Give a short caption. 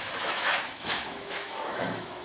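Scattered clicks and knocks, with a few faint high pings, from a Keio 7000-series train rolling slowly, heard from the driver's cab.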